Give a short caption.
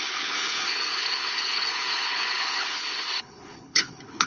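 Angle grinder with abrasive sanding and polishing discs working a steel sword blade: a steady grinding hiss with a high whine, in several stretches that change with each disc.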